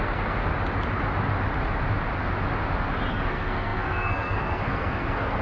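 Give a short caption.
Steady street traffic noise from cars and city buses running and passing at an intersection.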